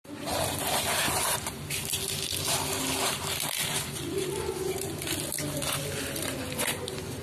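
A hand tearing and handling crisp fried beetroot kachoris on a steel plate: faint crackling and tearing with a few sharp clicks.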